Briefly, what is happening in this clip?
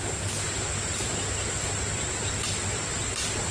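Steady high-pitched insect drone over outdoor ambience.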